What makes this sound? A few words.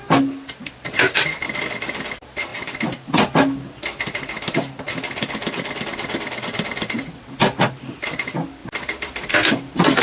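sewing machine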